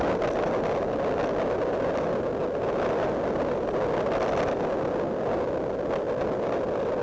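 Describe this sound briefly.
Strong headwind buffeting the camera's microphone: a loud, steady rush of wind noise with no breaks.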